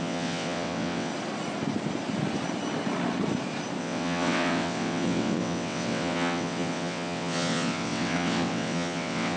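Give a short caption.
Radio-controlled helicopter flying aerobatics.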